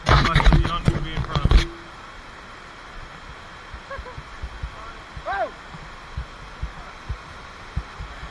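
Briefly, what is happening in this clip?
Short calls from voices at a distance over the faint steady rush of a rocky creek.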